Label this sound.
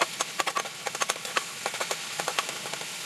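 frying garlic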